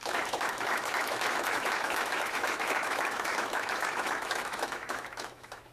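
A small audience applauding: dense clapping that starts just after the opening, holds steady, then thins out and fades near the end.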